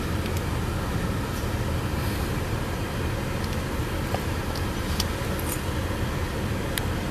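Steady low road rumble inside a moving car's cabin, with a few faint clicks.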